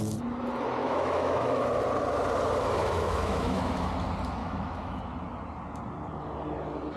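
Historic rally car passing at speed, its engine and tyre noise swelling to a peak about two to three seconds in, then fading away.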